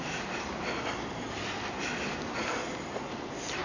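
Footsteps crunching through fresh snow at a steady walking pace, about two steps a second, over a steady background hiss.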